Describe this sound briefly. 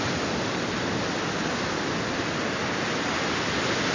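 Large ocean waves crashing against the shore: a continuous rush of surf that slowly swells and eases.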